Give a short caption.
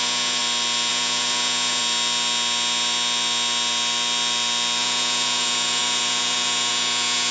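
Electric football game field vibrating, a steady electric buzz from the switched-on board that drives a single base forward in a run test.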